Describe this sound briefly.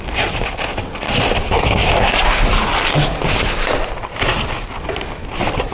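Hands working kayak-covering fabric over a frame while sewing it: irregular rustling and crinkling of the fabric, with scattered clicks and knocks as stitches are pulled tight.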